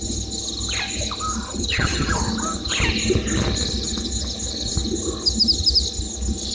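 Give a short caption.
Bushveld evening ambience: insects chirring steadily at a high pitch.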